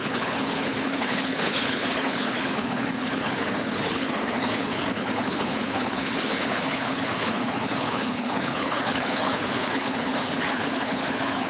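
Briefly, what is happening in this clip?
Double-stack intermodal freight train's well cars rolling past: a steady, loud rumble and clatter of steel wheels on the rails.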